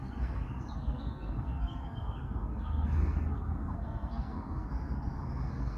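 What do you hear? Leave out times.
Open-air ambience.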